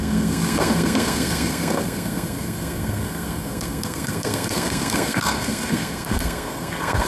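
Typing on a laptop keyboard: an irregular run of light key clicks in the second half, ending on one sharper tap.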